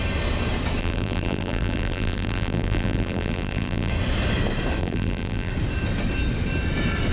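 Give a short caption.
BNSF double-stack intermodal train's well cars rolling past, a steady rumble of steel wheels on the rails with some clickety-clack. Faint steady high-pitched tones sit over the rumble.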